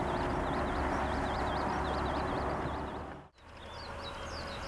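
Outdoor ambience: a steady rushing noise with a bird calling over and over in quick high chirps. The sound drops out briefly about three and a half seconds in, then the chirping carries on.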